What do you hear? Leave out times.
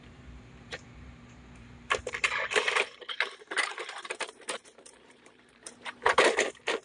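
Hands handling a Polaris pool cleaner's plastic body, wheels and cloth debris bag.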